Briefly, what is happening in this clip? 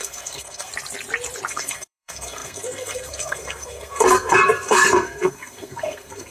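A glass pot lid being handled by its knob and clinking against the rim of a cooking pot.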